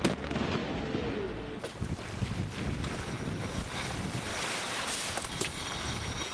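A sharp firework bang with crackle in the first two seconds, then an abrupt change to wind buffeting the microphone and water rushing along a sailboat's hull as it sails.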